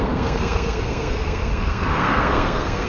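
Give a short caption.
Wind rushing over the microphone of a bicycle-mounted camera while riding on a city road.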